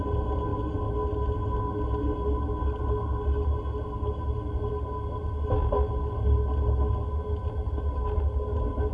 porta westfalica - train sounds
train sounds recorded with contact mic
Porta Westfalica, Germany, 28 June 2010